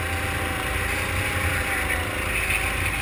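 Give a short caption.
Racing kart engine running hard, heard from onboard the kart.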